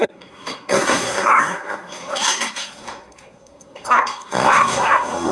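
A dog barking in rough, noisy bursts, with a sharp loud sound at the very start.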